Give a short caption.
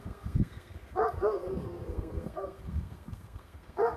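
Irregular low rumble of wind on the microphone.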